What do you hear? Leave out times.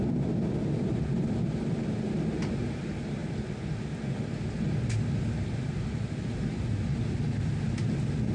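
Thunder rumbling over steady rain in a night thunderstorm.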